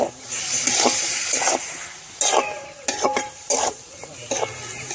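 Chicken pieces sizzling in hot oil and spice paste in a pot while being stirred, the stirring utensil scraping and knocking against the pot about eight times.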